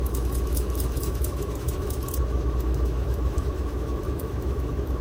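Powder makeup brush sweeping bronzer over the skin of the cheek: faint, soft scratchy strokes, mostly in the first half, over a steady low hum.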